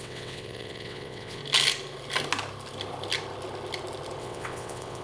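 Candy floss maker's motor humming steadily while crushed mint humbug sweets are dropped into its spinning head, giving sharp clicks and rattles, the loudest about one and a half seconds in.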